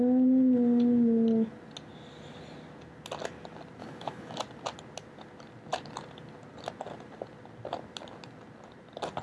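Plastic Megaminx (twelve-sided twisty puzzle) being turned by hand: a run of irregular sharp clicks as its faces are twisted, starting about two and a half seconds in. Near the start, a short hummed note from the solver.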